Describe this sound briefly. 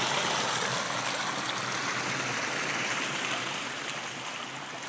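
Shallow spring-fed creek water running and rippling over stones and small drops.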